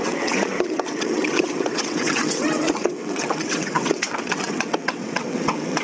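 Irregular hammer knocks on wooden concrete formwork, with workers' voices in the background.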